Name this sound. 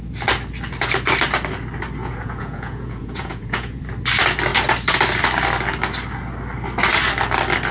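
cat toy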